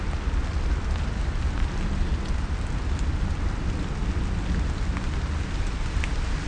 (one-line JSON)
{"title": "tree, islands tail, Mitte, Berlin, Germany - rain", "date": "2015-09-06 14:03:00", "description": "Sonopoetic paths Berlin", "latitude": "52.51", "longitude": "13.41", "altitude": "32", "timezone": "Europe/Berlin"}